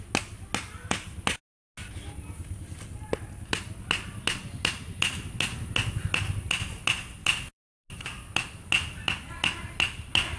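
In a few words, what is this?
clicks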